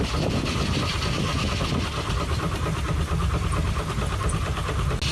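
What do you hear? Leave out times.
Steam traction engine running steadily while belted to a sawmill.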